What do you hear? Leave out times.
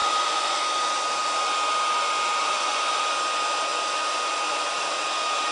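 Handheld hair dryer running steadily, a constant rush of air with a steady thin whine, blown over a leather seam to dry the contact cement.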